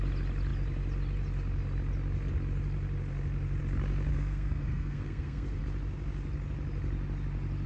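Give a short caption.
International Harvester 844 AS tractor's four-cylinder diesel engine running steadily under load as it tows a grassland roller.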